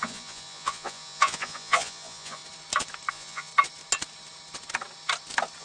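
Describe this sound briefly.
Mucking out a horse stall with a manure fork.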